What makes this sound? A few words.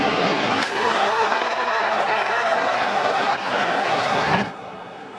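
crowd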